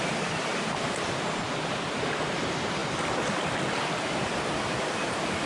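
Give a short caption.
Steady rushing of a small river's flowing water.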